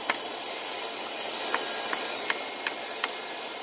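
Corded circular saw running steady as it cuts through an old wooden board, with a high whine over the blade noise. About seven light, irregular hammer taps on wood sound over it.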